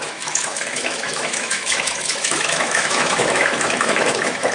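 Tap water running steadily into a sink while a paintbrush is washed with soap under the flow.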